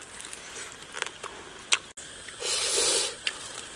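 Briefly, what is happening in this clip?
Close eating noises from a roasted frog being pulled apart and bitten: scattered small clicks and crackles.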